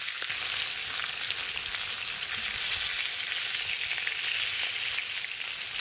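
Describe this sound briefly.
Marinated chicken breasts sizzling on a ridged cast-iron grill pan.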